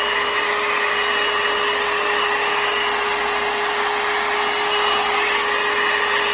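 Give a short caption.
One-step hot-air brush dryer running on its high setting as it is worked through hair: a steady fan whir with a constant hum tone.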